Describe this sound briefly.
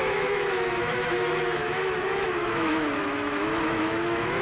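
Brushless motors and propellers of a QAV210 racing quadcopter, heard from its onboard camera: a whine whose pitch rises and falls continually with the throttle, over a steady hiss of rushing air.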